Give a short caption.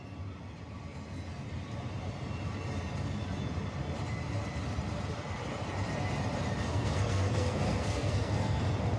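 Intermodal freight train of trailers and double-stack containers rolling past: a steady rumble and clatter of wheels on rail.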